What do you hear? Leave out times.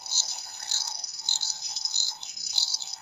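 A steady chorus of insects, chiefly crickets: a high chirring that pulses at an even rhythm over a lower steady drone.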